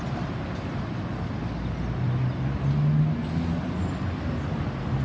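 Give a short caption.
Distant Boeing 737-800 jet with CFM56 engines passing overhead, a steady rushing roar.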